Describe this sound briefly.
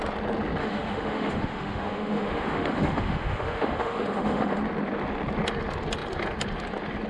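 Mountain bike tyres rolling over loose gravel, with wind rushing over the microphone.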